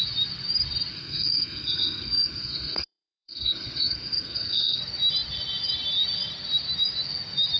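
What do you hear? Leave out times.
A chorus of crickets chirping steadily in fast, even pulses.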